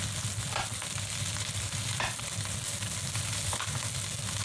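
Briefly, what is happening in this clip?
Metal spatula scraping and knocking against a wok while stir-frying egg fried rice, in irregular strokes over a steady sizzle, with a steady low hum underneath.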